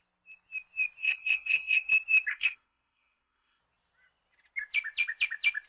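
A bird singing: a run of about nine quick whistled notes, roughly four a second, ending in a short slur. After a pause of about two seconds comes a shorter run of five two-pitched notes.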